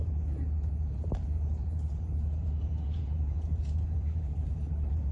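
Steady low rumble, with a sharp click about a second in.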